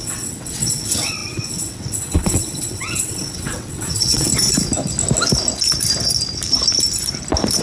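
Beagle puppy giving a few short, high whimpers and yips while play-fighting with a cat, over soft scuffles and knocks of paws and bodies on carpet; a sharp knock comes near the end.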